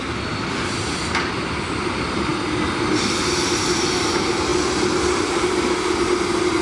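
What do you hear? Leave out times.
ČSD class 434.2 steam locomotive working a passenger train as it approaches and passes, growing steadily louder.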